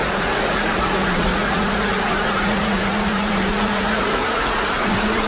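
Diesel pickup truck idling on a chassis dyno: a steady hum with an even hiss over it, the hum shifting slightly in pitch about half a second in and again near the end.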